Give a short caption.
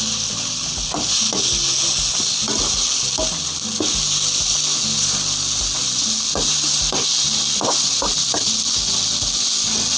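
Lemon pickle in chilli masala sizzling in a metal pan as it is heated through.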